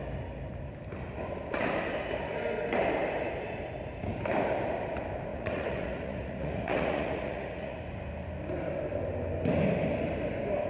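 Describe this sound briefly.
Badminton racket strings hitting a shuttlecock in a rally.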